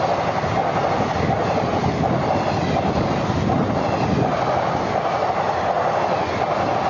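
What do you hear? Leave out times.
Indian Railways express train passing close by at speed: the steady, loud rush and rumble of its passenger coaches' wheels on the rails, holding evenly throughout.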